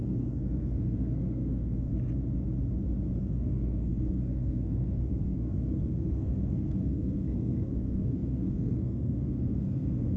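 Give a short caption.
Steady cabin drone of a Boeing 737 in flight, its jet engines and rushing air heard from a window seat over the wing, during the climb after takeoff.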